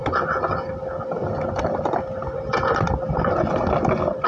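Close handling noise from hands moving right by the microphone: scattered taps and rustles, loudest a little under three seconds in and again near the end, over a faint steady hum.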